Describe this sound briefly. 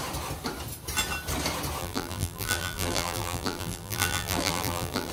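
Automatic ear-loop face-mask making machine running.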